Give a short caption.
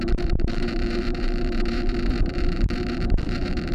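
An engine running under way with wind buffeting the microphone.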